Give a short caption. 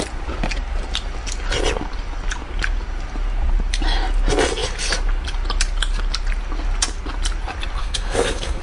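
Close-miked wet chewing and lip smacking of a person eating braised carp, picking the flesh off the bones, with many small clicks and a few longer, louder mouth noises now and then.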